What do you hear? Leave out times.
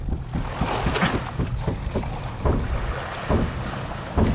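Wind rumbling on the microphone over washing surf.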